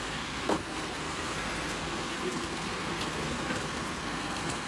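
Steady rain falling, with one sharp tap a little under a second in.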